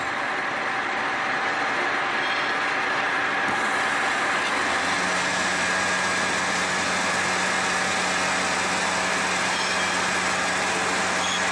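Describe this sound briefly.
Grinding machine running while it dresses a bowl-type grinding wheel: a steady motor hum under an even grinding hiss, with a faint high whine at times.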